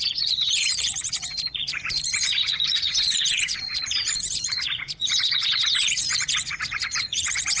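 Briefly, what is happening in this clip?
Bird-lure recording combining the calls of many small songbirds, chirping and trilling over one another.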